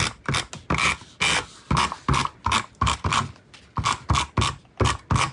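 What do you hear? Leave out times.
Handheld tape runner laying adhesive along the edge of a paper panel.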